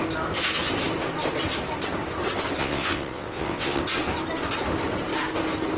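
Ohmi Railway 800 series electric train running at speed, heard from inside the car: a steady running hum with a held tone, and frequent irregular clacks and knocks from the wheels on the rails.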